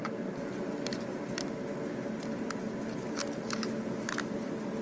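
Scattered light clicks and taps as metal forceps and a wire are handled inside a model skull, about seven in all, over a steady low hum.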